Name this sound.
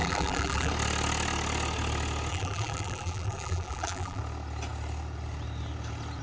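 tractor engine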